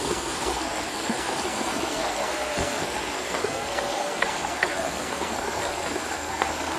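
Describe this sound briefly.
Shallow, stony river flowing steadily: a constant rush and babble of water over small rocks.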